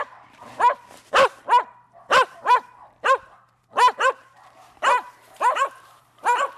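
Shetland sheepdogs barking: about a dozen short barks, one or two a second, with a brief gap about three and a half seconds in.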